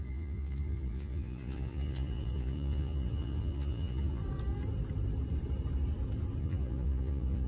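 Jet airliner engines and cabin rumble heard from inside the cabin as the plane rolls toward its takeoff, a steady deep rumble that slowly grows louder. A faint thin whine rises in pitch about one and a half seconds in.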